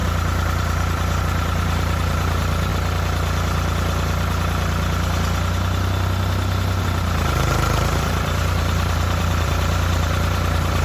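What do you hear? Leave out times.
Farm tractor engine running steadily while driving, heard from the seat.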